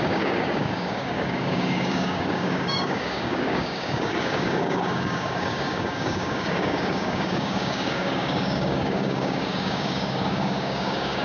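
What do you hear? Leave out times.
North American SNJ/T-6 Texan's Pratt & Whitney R-1340 Wasp radial engine droning steadily as the plane flies aerobatics overhead.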